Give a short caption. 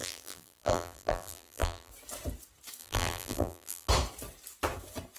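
Brioche dough being kneaded by hand in a large wooden bowl: irregular soft thumps and slaps as the dough is pressed, folded and pushed against the wood.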